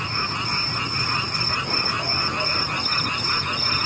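A steady night chorus of frogs and insects, with a high trill pulsing about three times a second over a low rumble.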